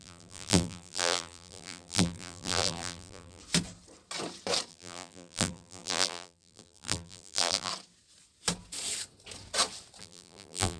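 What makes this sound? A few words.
trowel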